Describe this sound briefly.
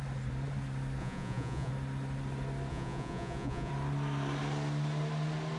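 Mitsubishi Lancer Evolution X's turbocharged four-cylinder engine running with a steady exhaust note.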